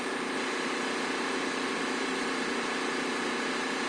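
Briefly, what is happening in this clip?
Ship's engine-room machinery running steadily: a constant, even hum made of many held tones.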